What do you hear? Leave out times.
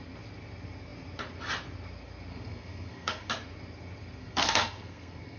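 A pot of water heats on a gas stove with a steady low hum, broken by a few sharp clicks.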